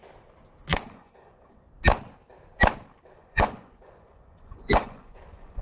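Six pistol shots at an uneven pace, roughly a second apart, with a longer gap before the last one.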